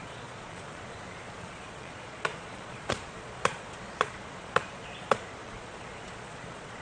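Six sharp knocks in an even rhythm, about two a second, each a little louder than the last, over a steady faint hiss.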